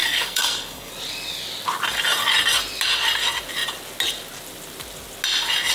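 A metal ladle stirs and scrapes thick, sizzling pav bhaji in a pan on a gas stove. The ladle knocks sharply against the pan about five times.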